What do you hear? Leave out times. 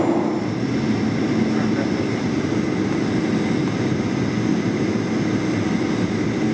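Cabin noise inside a Boeing 737-800 on approach: a steady rush of air and the hum of its CFM56 jet engines.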